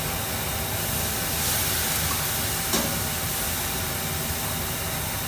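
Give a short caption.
Steady low rumble of a commercial wok station and its extractor hood.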